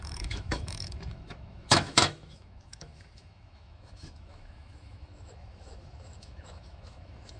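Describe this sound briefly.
Small ratchet with a 10 mm socket clicking as it unscrews the float-bowl bolt of a small engine carburetor.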